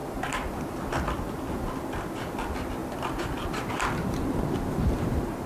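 Scissors cutting a sheet of card: a faint run of small snips and clicks, with two sharper snips, one about half a second in and one about four seconds in.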